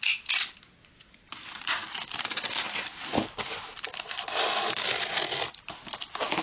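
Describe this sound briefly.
Hands opening a cardboard shipping box: packing tape peeled off the cardboard in long tearing rasps.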